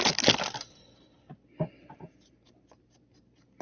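Baseball trading cards being handled and flipped through: a short rustle in the first second, then a few faint, light clicks.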